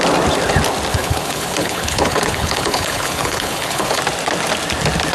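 Rain pattering on the roof of a box blind: a steady hiss with irregular sharp taps of drops.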